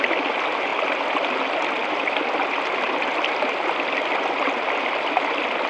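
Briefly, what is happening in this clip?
Small stream spilling down a short rocky cascade into a shallow pool: running water splashing steadily without a break.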